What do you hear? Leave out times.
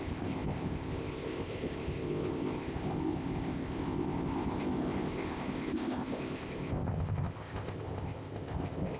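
Passenger train carriage running along the track: a continuous rumble of steel wheels on rails with occasional sharp clicks over the rail joints, heard through the carriage's open doors.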